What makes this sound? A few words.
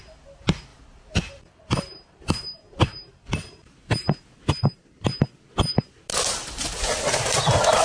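axe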